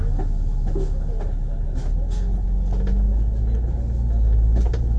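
Bus engine running and pulling as the bus drives along, heard from inside the cabin. The engine note steps up in pitch about halfway through and grows louder near the end as the bus gathers speed, with a few light rattles from the body.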